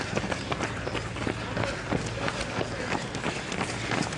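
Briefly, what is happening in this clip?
Footsteps of many runners passing at a jog on a paved path: a dense, irregular patter of footfalls.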